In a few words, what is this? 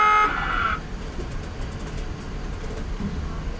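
diving alarm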